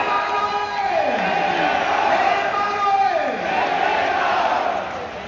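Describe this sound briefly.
Football stadium goal celebration.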